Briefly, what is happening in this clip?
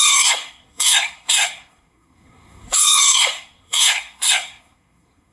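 Bullfrog distress screams.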